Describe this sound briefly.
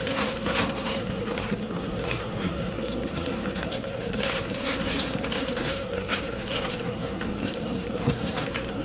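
Rubber-gloved hands squishing and rubbing chili seasoning paste into salted napa cabbage for kimchi: irregular wet clicks and soft smacks.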